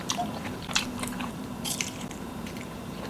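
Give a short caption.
Close-miked eating: a person chewing, with scattered crisp, crunchy bites.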